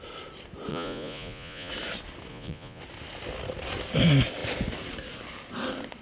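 A climber scrambling on rock: faint breathing and the rustle of clothing and hands against the stone, with one short grunt of effort about four seconds in.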